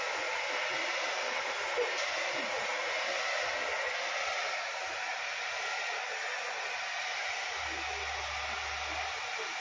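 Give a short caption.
Handheld hair dryer blowing steadily as it is worked through long hair.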